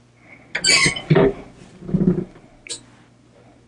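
Metal clinks and knocks from a clamshell heat press as its clamp handle is released and the hot upper platen is eased open under hand pressure, the loudest knock about one and a half seconds in, then a small click near the end.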